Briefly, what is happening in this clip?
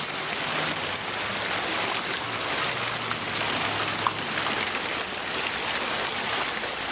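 Water from a steel sculpture fountain spilling off leaf-shaped metal plates and splashing, a steady patter.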